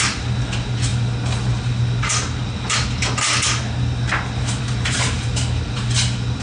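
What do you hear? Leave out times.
Vertical blinds being handled at the window: irregular clusters of light plastic clicks and rattles from the vanes and headrail, over a steady low hum.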